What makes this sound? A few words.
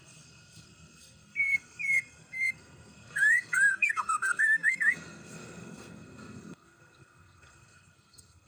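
white-rumped shama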